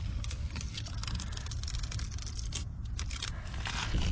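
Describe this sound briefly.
Clear plastic protective film being peeled off a plastic body panel and badge: a string of light crackles and ticks over a low steady rumble.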